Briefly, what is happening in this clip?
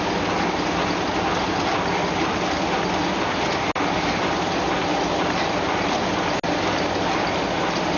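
Reel-to-pack converter, a web-fed continuous-stationery printing press, running.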